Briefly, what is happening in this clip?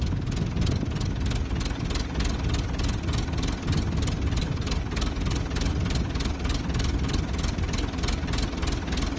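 Old JCB backhoe's diesel engine idling steadily, running again after six and a half years parked.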